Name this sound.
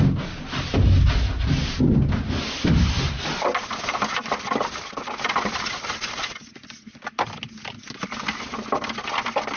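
orbital sander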